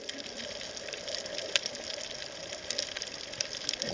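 Underwater sound over a coral reef: a faint, steady hiss with scattered sharp clicks and crackles. Near the end a louder, lower rushing noise comes in.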